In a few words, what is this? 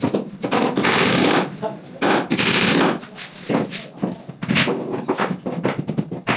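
power screwdriver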